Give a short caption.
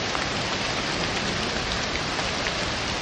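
Steady rain falling, with scattered single drops ticking through it.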